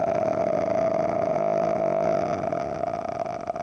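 A man's vocal fry: one long, low creaky rattle of the voice held on a single vowel, tapering off near the end. It is demonstrated as an exercise that brings the vocal cords together to retrain correct closure.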